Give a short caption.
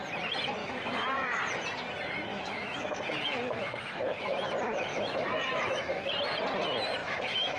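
Cormorant nesting colony at close range: chicks and adults calling on the nest in a dense chorus of overlapping short calls, many high-pitched with quick falling notes, and other birds calling in the background.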